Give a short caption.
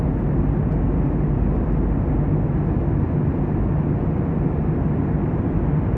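Steady cabin noise of a passenger airliner in flight: engine and rushing air, with a low hum underneath.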